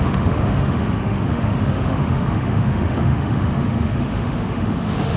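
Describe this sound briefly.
Steady low rumble of outdoor road and traffic noise, with no distinct events.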